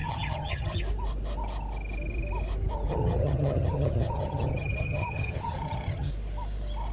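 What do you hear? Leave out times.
Frogs calling in a steady chorus.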